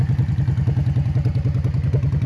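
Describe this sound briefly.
Yamaha V-Star 650's air-cooled V-twin idling steadily through Vance & Hines aftermarket exhaust pipes.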